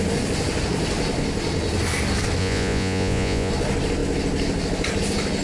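Engine of a concrete mixer running steadily at a constant speed during slab casting, with a couple of brief clatters over it about one and a half and four and a half seconds in.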